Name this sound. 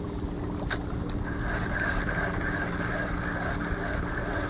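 fishing reel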